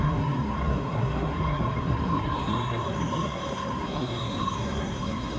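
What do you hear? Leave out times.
MBTA Red Line subway train running through an underground station, its wheels squealing with a steady high whine over the rumble, slowly fading.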